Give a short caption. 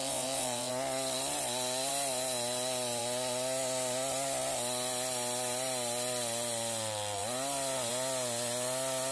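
Two-stroke petrol chainsaw cutting through a thick tree trunk.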